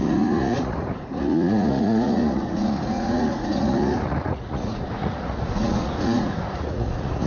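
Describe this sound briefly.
Motocross dirt bike engine under hard riding, revving up and easing off again and again through gear changes and turns, with short drops where the throttle is shut.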